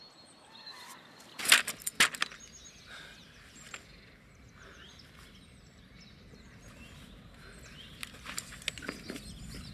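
Outdoor ambience with faint bird chirps. A sharp knock comes about one and a half seconds in, followed by a few lighter clicks, and soft rustling and clicks build towards the end.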